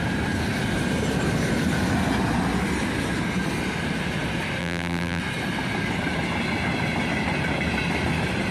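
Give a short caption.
Freight train of open-top gondola wagons rolling past at close range: a steady loud rumble of steel wheels on the rails, clattering over the rail joints, with a steady high ring running underneath.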